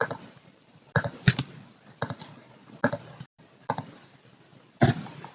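Single keystrokes on a computer keyboard: about seven spaced-out presses, several heard as a quick double click, with a louder one near the end.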